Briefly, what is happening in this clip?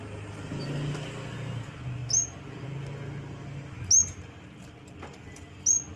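Yellow-bellied warbler (cikrak bambu) calling.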